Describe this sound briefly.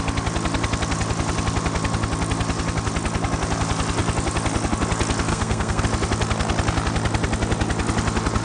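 Helicopter in flight heard from inside the cabin: a rapid, even beat of the rotor blades over a steady engine drone.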